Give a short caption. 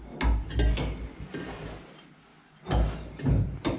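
Irregular scraping and rubbing against a metal pipe, in uneven strokes with a few sharp knocks and short pauses.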